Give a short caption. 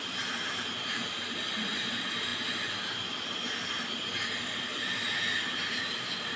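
Dental treatment equipment running during a child's tooth treatment: a steady high whine over a hiss.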